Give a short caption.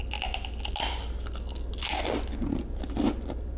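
Close-up crunching and chewing of crisp deep-fried prawn crackers, with sharp crunches at irregular intervals.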